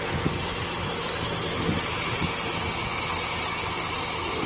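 MAN timber truck's diesel engine running steadily, a low drone with a few faint knocks.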